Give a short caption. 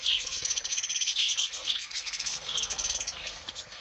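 A flock of budgerigars chattering, many birds calling at once in a continuous mix of short chirps, warbles and squawks.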